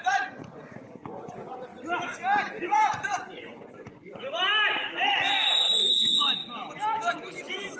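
Footballers shouting during play, then a referee's whistle blown once about five seconds in, a steady high blast of about a second and a half that stops play for a foul.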